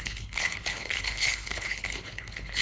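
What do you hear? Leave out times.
Foil wrapper of a Pokémon card booster pack crinkling in quick, irregular rustles as it is handled and opened.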